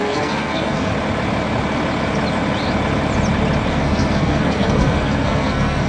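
Diesel engine of a Volvo tipper truck running steadily while the hydraulic ram lifts the dump body, growing a little louder from about halfway through.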